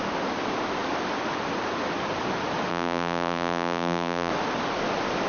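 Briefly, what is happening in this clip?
Fast creek water rushing steadily over rocks, swelling a little as a Jeep Gladiator wades through it, water churning around its tyres.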